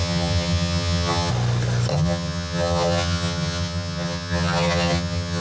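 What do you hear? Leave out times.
Steady low hum from the running DIY froth flotation cell, with a few short wet scraping sounds as a flat paddle skims froth over the lip.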